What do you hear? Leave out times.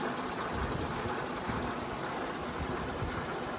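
Horizontal boring machine line-boring a row of welded steel housings on one rotating boring bar.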